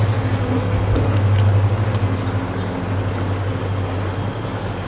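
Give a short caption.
Chicken and potato curry cooking in a pot on a gas stove, a steady sizzling hiss, stirred with a wooden spatula.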